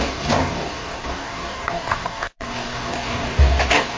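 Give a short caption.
Scattered faint knocks and shuffling of a person moving about at a door, over a steady low hum.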